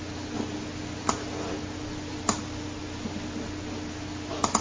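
Computer mouse clicking: a single click about a second in and another a second later, then a quick run of clicks near the end, over a steady faint low hum.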